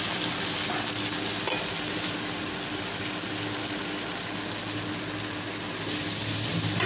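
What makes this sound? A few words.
frying food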